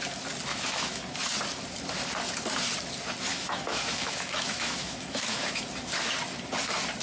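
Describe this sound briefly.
A gloved hand turning and rubbing seasoned raw chicken pieces in a disposable aluminium foil pan, with irregular soft clicks and crinkles from the foil pan. A steady low hum runs underneath.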